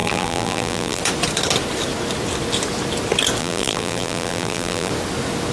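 Cat crunching dry kibble: quiet, irregular crackling crunches in short clusters, the busiest about one and a half seconds in and again about three and a half seconds in.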